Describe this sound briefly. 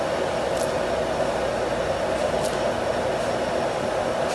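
Steady background hum, even and unchanging, with a few faint ticks scattered through it.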